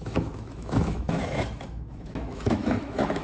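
Kitchen knife slitting the packing tape along the seam of a cardboard shipping box, a run of irregular scratchy strokes, with the cardboard flaps scraping as they are pulled apart.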